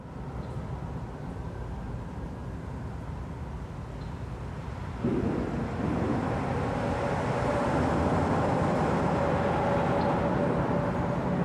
Sound effects > Human sounds and actions
Under the Bridge - Cars, Trains, Birds, Wind, Rain
atmos, wind, cars, atmospheric, white-noise, atmosphere, ambiance, soundscape, atmo, bridge, urban, rain, ambient, trains, background, general-noise, ambience, noise, traffic, field-recording, city